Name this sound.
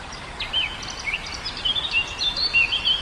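bird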